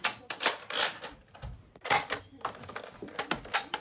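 Nerf break-action shotgun firing foam darts: a run of sharp spring-plunger pops and clicks, with darts knocking against the furniture and floor. The loudest pop comes about two seconds in.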